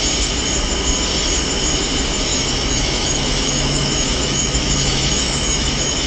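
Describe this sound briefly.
Crickets chirping in a steady chorus of high, rapid pulses, over a faint hiss.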